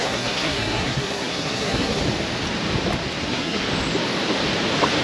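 Strong wind buffeting the microphone, over choppy water lapping.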